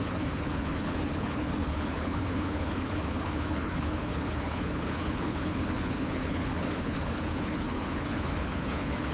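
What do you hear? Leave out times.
TVS Apache 200 single-cylinder motorcycle engine running at a steady cruise, mixed with wind and road noise, inside a road tunnel.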